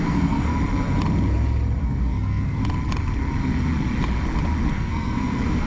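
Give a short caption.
A Walmart CarbinX mountain bike rolling along a concrete sidewalk, heard from the handlebars: a steady hum whose pitch drifts a little with speed, scattered clicks and rattles, and the rumble of traffic passing on the road alongside.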